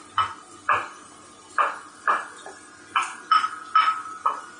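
Wooden spatula knocking against a small ceramic bowl, about a dozen light, irregular clinks that each ring briefly, as minced shallots are knocked out of the bowl into a frying pan.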